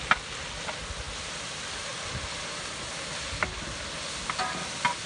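Metal slotted spatula stirring shallots, dried red chillies and whole spices roasting in a large aluminium pan, clinking against the pan a few times over a steady sizzling hiss.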